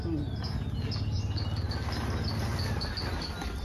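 Rural outdoor ambience: short high chirps repeating about three times a second over a steady low hum.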